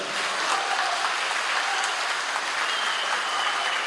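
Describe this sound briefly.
Audience applauding: a man's voice breaks off in the first moment and steady clapping from a crowd takes over and keeps going.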